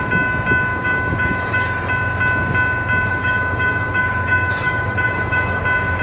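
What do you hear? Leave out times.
Freight cars (tank cars, a hopper and boxcars) rolling past at close range.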